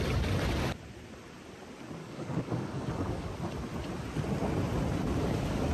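Hailstorm: hail and rain falling hard with a deep low rumble, then abruptly quieter about a second in. The quieter patter builds again and cuts off suddenly near the end.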